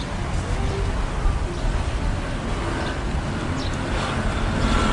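Busy street ambience: traffic running past in a steady low rumble, with indistinct voices of passers-by.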